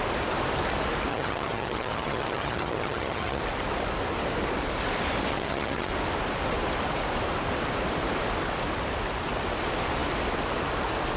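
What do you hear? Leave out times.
River water rushing through a whitewater rapid, a steady even rush.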